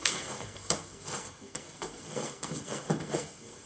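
Hands kneading and squeezing a soft, fluffy shaving-cream slime, giving irregular sticky squishes and clicks several times a second.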